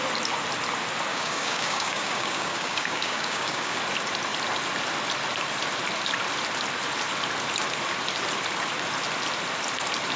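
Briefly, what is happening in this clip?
Heavy rain: a steady faint hiss of downpour with scattered sharp ticks of drops striking a surface.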